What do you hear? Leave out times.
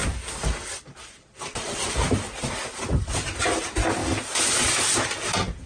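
Nylon rustling and swishing as a sleeping bag is pulled out of its stuff sack and spread on a wooden bunk, with a few dull knocks.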